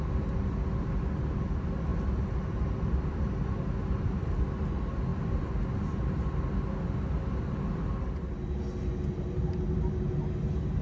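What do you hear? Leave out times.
Airbus A320 jet engines heard from inside the cabin: a steady rumble and hum.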